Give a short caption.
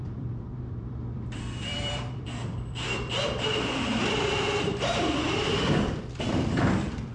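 Cordless drill boring through wooden floor joists with a 3/4-inch auger bit, the motor whining as the bit chews through the wood in several runs.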